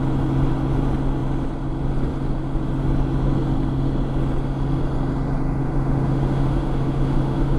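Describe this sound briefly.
Honda Gold Wing motorcycle running steadily at cruising speed, its engine drone holding one pitch under a constant rush of wind and road noise.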